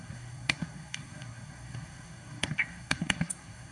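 A series of sharp, irregular clicks from operating a computer, about eight in all, bunched together near three seconds in, with a couple of faint short chirps among them.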